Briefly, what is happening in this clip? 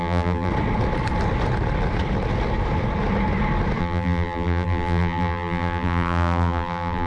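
Wind rushing over the microphone and tyre noise on the road from a road bicycle being ridden, a steady rumbling roar with a constant thin whine running through it.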